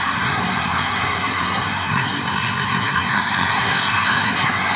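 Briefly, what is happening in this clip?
Claas Lexion combine harvester running steadily while harvesting grain: a constant engine drone over a broad machinery noise, with no change in pitch.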